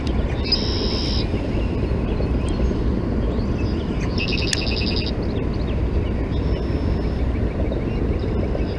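Steady low outdoor background noise, with two short high bird trills, one about half a second in and one near the middle, and a single sharp click during the second.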